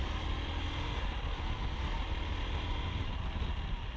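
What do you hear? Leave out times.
Motorcycle riding at speed: wind rushing over the rider's camera microphone, with engine and road noise beneath.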